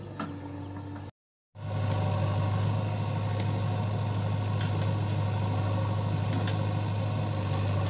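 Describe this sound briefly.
Diesel engine of a JCB 3DX backhoe loader running steadily at close range, a loud, even low drone.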